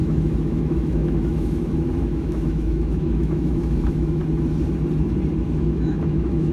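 Cabin noise of a Boeing 737-800 taxiing, its CFM56-7B engines at taxi power: a steady low rumble with a constant hum.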